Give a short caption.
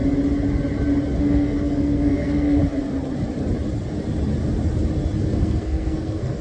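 A steady low rumble with a droning hum that drifts slightly in pitch: a motor running.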